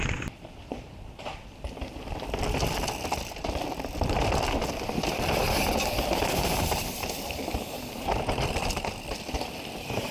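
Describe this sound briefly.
Mountain bike riding over a rocky dirt trail, heard from a rider-worn camera: a steady low rumble of tyres and air with frequent rattles and knocks as the bike hits rocks and roots.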